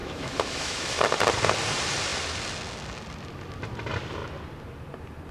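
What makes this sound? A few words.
fireworks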